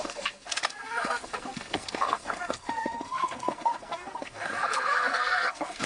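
A flock of white Leghorn chickens clucking and calling, with many short calls overlapping and a longer, harsher call near the end. Scattered light clicks run through it.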